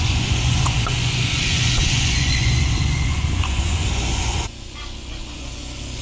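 Race team support cars driving slowly past at close range, a steady low engine hum. The sound drops abruptly about two-thirds of the way through and carries on quieter.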